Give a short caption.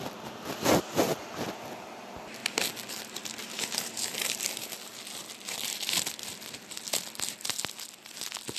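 Plastic shrink-wrap crinkling and tearing in irregular bursts as it is pulled off a book.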